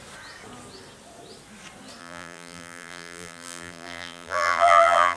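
A rooster crows once near the end, a loud cock-a-doodle-doo of a little over a second that breaks briefly before its last note.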